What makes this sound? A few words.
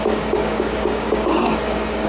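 beer glass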